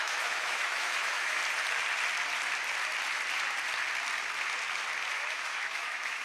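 A large audience applauding steadily in an auditorium, a dense, even clapping right after a punchline.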